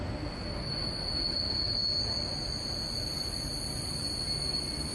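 Train at an underground station platform: a steady high-pitched whine over a low rumble.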